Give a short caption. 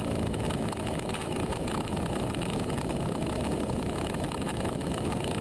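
Motor scooter riding steadily at road speed, heard from a camera on its fairing: heavy wind rushing over the microphone with the engine running underneath.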